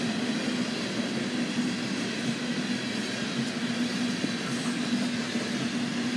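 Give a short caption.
Horn of BNSF SD70ACe locomotive 9215 sounding three blasts as the coal train approaches.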